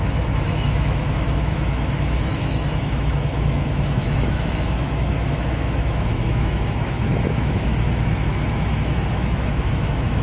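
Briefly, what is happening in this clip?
Steady low rumble of a double-stack container freight train rolling past, heard from inside a big-rig cab. A held horn note cuts off just as it begins.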